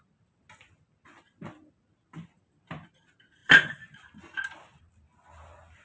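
Bamboo and wood knocking during building work: a run of light knocks, one every half second or so, then one much louder sharp knock about three seconds in and a smaller one about a second later.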